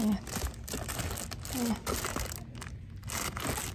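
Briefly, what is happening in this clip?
Greeting cards in clear cellophane sleeves crinkling and rustling again and again as they are pulled from and pushed back into a display rack.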